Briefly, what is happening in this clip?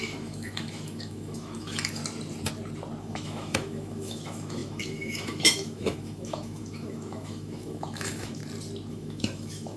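A small child chewing and licking his fingers: faint wet mouth clicks and smacks at irregular intervals.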